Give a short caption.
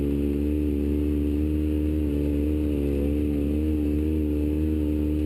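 Off-road vehicle's engine running at low, steady revs as it crawls over a rocky trail, picked up close from the hood.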